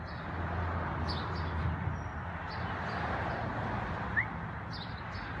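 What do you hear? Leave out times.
Small birds chirping.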